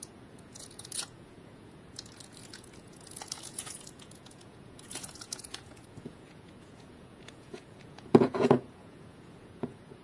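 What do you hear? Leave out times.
Foil and paper packaging of a bicycle inner tube patch kit being handled and torn open: crinkling and tearing in short bursts among small sharp clicks and taps.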